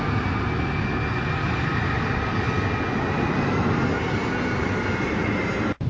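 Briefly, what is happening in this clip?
Boeing 747 jet engines running: a steady roar with a high whine of several tones that slowly rise in pitch.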